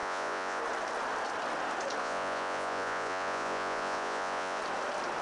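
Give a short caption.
Heavy rain falling steadily, a continuous even hiss of rain on the ground and foliage.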